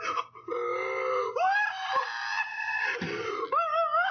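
A man laughing hard in long, high-pitched squealing cries that rise and break off.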